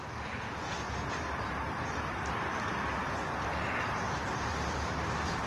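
Steady hiss of nitrogen gas flowing out of a cylinder through its regulator and hose, growing slowly louder as the valve is opened further. The gas is flushing leftover compressor oil out of an air-conditioner's high-side capillary lines.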